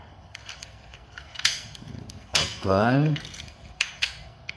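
Hard plastic clicks and snaps as the parts of a transformable toy police helicopter are folded and pressed into place by hand: a few scattered clicks, the loudest about two and a half seconds in, and two more near the end.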